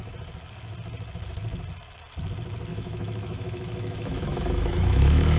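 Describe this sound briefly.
Makita one-handed reciprocating saw running as its blade saws into a lead egg sinker clamped in a vise, splitting the sinker to take a hook.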